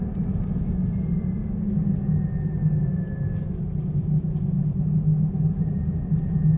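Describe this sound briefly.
Mercedes-Benz O 530 G Citaro articulated bus under way, its diesel engine and drivetrain rumbling steadily.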